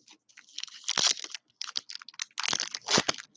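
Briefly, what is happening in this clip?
A foil trading-card pack being torn open by hand.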